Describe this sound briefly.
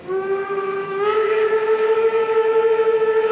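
Steam locomotive whistle.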